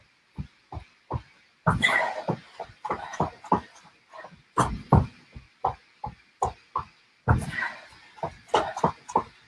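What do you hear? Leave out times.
Feet thudding on a floor mat in quick, uneven runs during high knees and mountain climbers.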